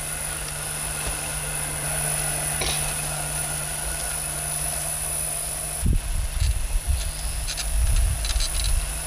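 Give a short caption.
Electric Krot motor cultivator, its motor fed by a frequency converter, running steadily while pulling a plow through soil, with a low hum and a high steady whine.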